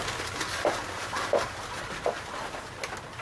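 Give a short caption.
Footsteps across a stage, about five evenly paced steps, over a low rustle of audience noise.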